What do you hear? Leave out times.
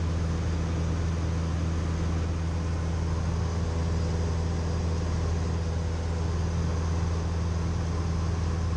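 Cessna 172M's four-cylinder Lycoming O-320 engine and propeller droning steadily in flight, a constant low hum heard in the cabin.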